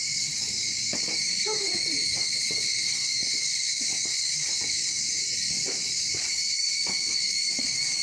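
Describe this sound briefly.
Loud, steady insect chorus, a constant high shrill drone, with faint footsteps ticking beneath it.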